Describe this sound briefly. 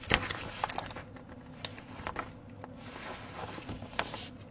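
Rustling and crinkling of a large tear-proof paper cross-stitch chart being unfolded and handled, with scattered light clicks and taps.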